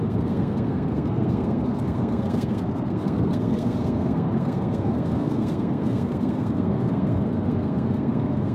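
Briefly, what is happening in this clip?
Steady, loud cabin noise of an Airbus A350-900ULR in cruise: the constant rush of airflow and engines.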